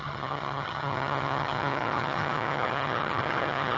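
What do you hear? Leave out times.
Jet engines of a low-flying airliner (American Airlines Flight 11, a Boeing 767) passing overhead.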